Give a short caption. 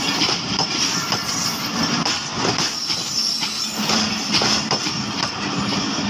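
Passenger train coaches rolling past at close range, gathering speed, their steel wheels clattering over the rail joints in a continuous rattle and rumble.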